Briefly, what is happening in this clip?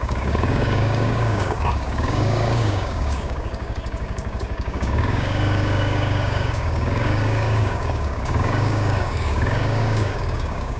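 The 176 cc engine of a GA200 ATV running while it is ridden. The throttle is opened and eased off several times, so the engine note rises and falls.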